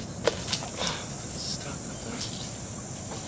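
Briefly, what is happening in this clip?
Outdoor garden ambience.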